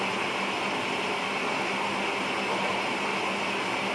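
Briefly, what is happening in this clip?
Steady running noise inside an electric passenger train's driver's cab at speed: a continuous rumble and hiss with a steady low hum underneath, unchanging throughout.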